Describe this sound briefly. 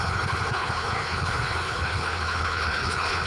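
Valtra T151's 6.6-litre six-cylinder diesel running steadily at a constant pitch.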